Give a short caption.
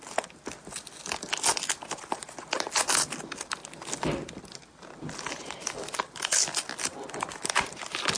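Small cardboard toy boxes being torn open by hand and their wrappers crinkled, in irregular bursts with sharp snaps.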